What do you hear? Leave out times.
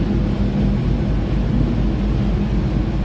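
Steady low drone and hum of a cruise ship's engine-room machinery and ventilation, unchanging throughout.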